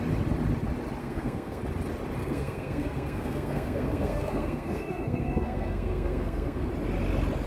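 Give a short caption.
Steady rumble of a Hong Kong double-decker tram heard from on board, mixed with the traffic of the street around it.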